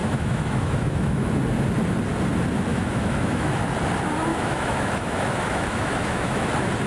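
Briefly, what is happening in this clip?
Steady rushing, rumbling noise of a thunderstorm, with no separate sharp claps.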